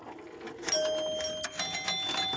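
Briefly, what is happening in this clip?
Electromechanical pinball machine coming to life.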